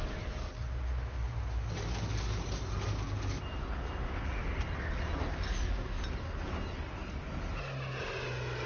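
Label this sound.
airplane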